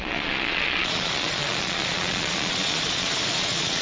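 Steady machinery noise from a snack-pellet production line, a loud hiss with a faint hum in it. About a second in it changes abruptly and becomes much hissier.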